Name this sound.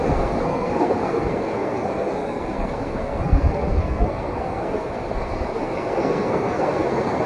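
waves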